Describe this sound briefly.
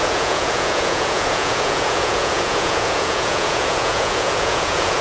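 Waterfall: a loud, steady rush of falling water.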